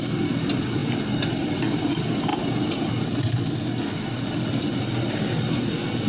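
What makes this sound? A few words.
coffee grinder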